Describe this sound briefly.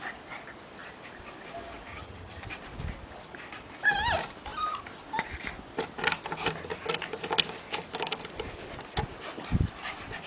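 White Puli puppies playing.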